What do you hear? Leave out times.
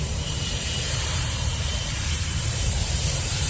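Boeing 737 jet engines at take-off thrust as the airliner rolls down the runway.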